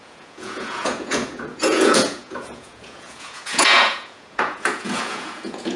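F-clamps being handled and fitted onto a rough wooden board: irregular scraping and knocking, with one sharp clack about three and a half seconds in as a clamp is lifted off the table saw top.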